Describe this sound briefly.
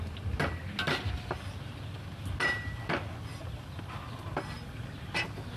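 Metal spatula knocking and clinking against a wok as food is stirred: about seven separate sharp strikes.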